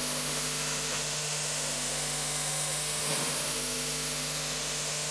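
Steady electrical mains hum with a hiss, several fixed tones held at a constant level, from an open microphone and sound system with no one speaking.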